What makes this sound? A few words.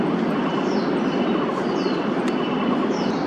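bird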